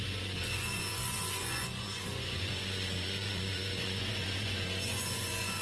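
Table saw running and cutting wood: a steady motor hum under a loud hiss of the blade through the board, which swells about half a second in and again near the end.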